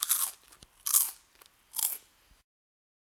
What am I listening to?
chip bite 1
biting a chip
crunching, chew